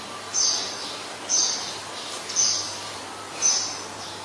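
A bird chirping: short, high-pitched chirps repeated about once a second, over a low steady hum.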